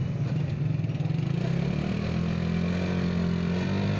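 Motorcycle engine of a Qingqi motorcycle rickshaw running under load as it pulls the rickshaw through soft mud, its note settling to a steady pitch about halfway through.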